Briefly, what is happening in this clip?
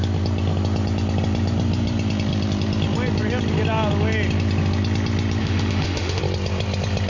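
Husqvarna chainsaw dropping from full revs to a steady idle.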